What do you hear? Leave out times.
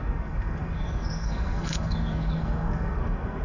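Small birds chirping intermittently over a steady low outdoor rumble.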